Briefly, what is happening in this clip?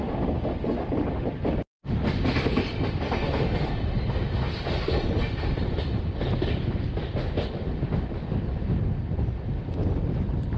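Durg Humsafar Express running at speed: a steady rumble of the coaches with wheel clatter over the rail joints.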